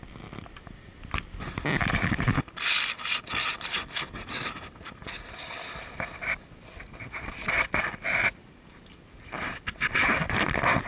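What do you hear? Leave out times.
Water splashing and sloshing in irregular bursts as someone wades a shallow, rocky stream, with scrapes and knocks close to the microphone.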